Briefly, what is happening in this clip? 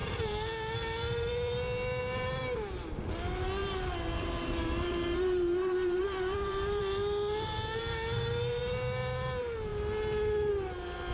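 Onboard sound of a 600 micro sprint car's fuel-injected Yamaha R6 inline-four motorcycle engine at racing revs. The engine note climbs and drops off several times as the driver gets on and off the throttle around the oval.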